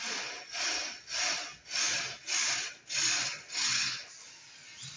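Welding arc from a TIG welding machine, struck in about seven short hissing bursts roughly two a second, stopping about four seconds in.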